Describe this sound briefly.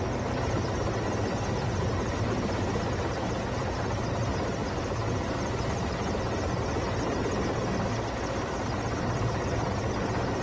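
Helicopter turbine and rotor noise, a steady mechanical drone.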